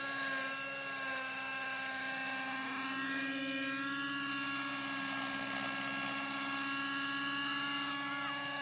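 Align T-Rex 600 Nitro Super Pro radio-controlled helicopter in flight: its nitro glow engine and rotor give a steady high whine, the pitch wavering slightly as it manoeuvres.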